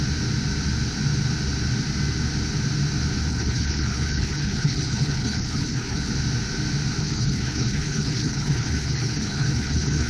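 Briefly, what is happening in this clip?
Cooling fans of a twelve-GPU GTX 1080 Ti mining rig running steadily: a constant rushing noise with a few faint, steady high tones in it.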